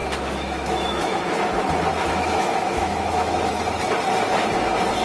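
Antique Kolkata electric tram running on its rails, heard from the driver's cab: a steady loud rumble and rattle of wheels and body, with sharp clicks now and then.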